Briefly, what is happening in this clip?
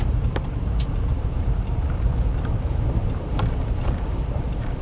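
Inside a car's cabin while driving over a rough, worn, partly gravel road: a steady low rumble of engine and tyres, with scattered light clicks and ticks throughout.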